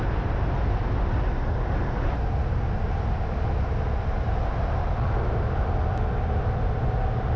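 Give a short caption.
Steady road and engine noise of a van driving on a highway, with a deep low rumble.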